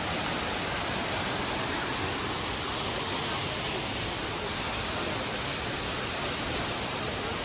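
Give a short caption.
Waterfall plunging into a pool: a steady, unbroken rush of falling water.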